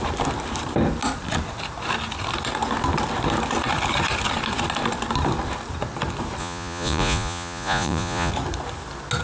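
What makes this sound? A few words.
whisk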